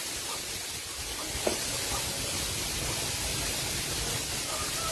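Steady outdoor background hiss, with one faint short click a little under two seconds in.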